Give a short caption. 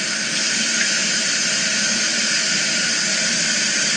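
Compressed air hissing steadily into a hyperbaric decompression chamber as it is pressurised for a simulated descent.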